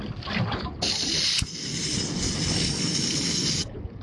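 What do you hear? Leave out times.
Wind buffeting the microphone with water against a small boat's hull.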